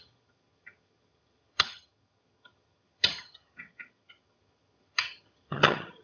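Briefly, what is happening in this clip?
Scattered sharp clicks and knocks of tools and board being handled during soldering work on a circuit board.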